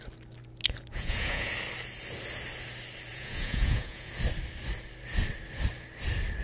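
A drawn-out 'sss' hiss made with the mouth close to the microphone, held for about three seconds, then broken into a run of short hissed pulses about twice a second.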